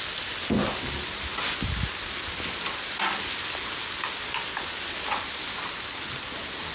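Pork skewers sizzling over a charcoal grill: a steady hiss with scattered small crackles. A few knocks and clinks stand out, the sharpest about three seconds in, as a foil tray and a metal bowl of sauce are handled over the grill.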